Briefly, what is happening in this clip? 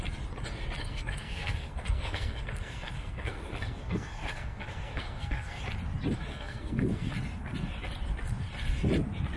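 A runner's heavy breathing close to the microphone while running, repeated breaths over a steady low rumble.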